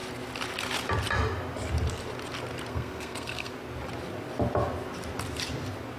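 Mealtime handling sounds: aluminium foil crinkling as it is peeled open from rolls of gimbap, and chopsticks and bowls clicking and knocking on a wooden table, heard as a few separate light knocks.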